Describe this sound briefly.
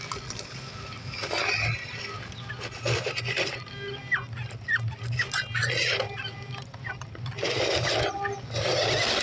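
MN99S scale RC crawler driving over dry leaves and dirt: irregular crackling bursts as the tyres crush leaves.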